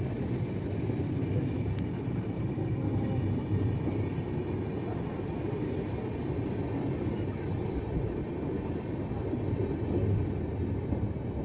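LHB express train coaches running past at speed: a steady rumble and clatter of wheels on the rails.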